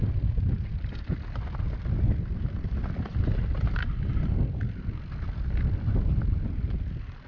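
Mountain bike riding down a rough trail: wind buffeting the microphone over the rumble of tyres on dirt and stones, with many sharp clicks and rattles from the bike. It eases off a little near the end.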